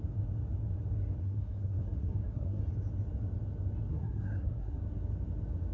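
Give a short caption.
Inside the cabin of a Boeing 737-700, the CFM56-7B engines and the wheels rumble deep and steady on the takeoff roll.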